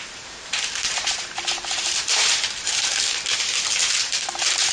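Small plastic jewellery packaging rustling and crinkling as fingers handle earrings on their card. It comes as a run of quick crackles that starts about half a second in and is loudest about two seconds in.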